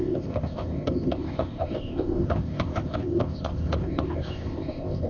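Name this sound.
pigeon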